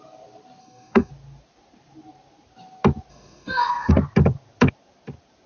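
A handful of sharp knocks at irregular intervals: one about half a second in, another about two and a half seconds in, then four in quick succession near the end.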